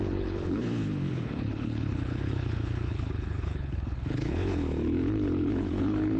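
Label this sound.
dirt bike engine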